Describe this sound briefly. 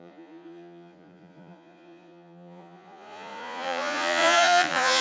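Pagani Zonda R's Mercedes-AMG V12 accelerating hard out of a corner, its note climbing through the revs.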